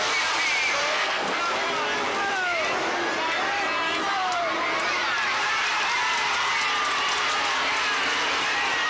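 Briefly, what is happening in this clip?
Winged dirt-track sprint car engines running hard, their pitch rising and falling as the cars pass, under steady crowd noise with shouting voices.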